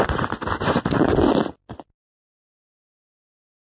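Close, crackly rustling and crinkling handling noise for nearly two seconds, then the sound cuts off to complete silence.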